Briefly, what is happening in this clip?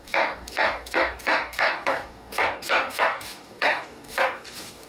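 Chef's knife dicing an onion on a white plastic cutting board.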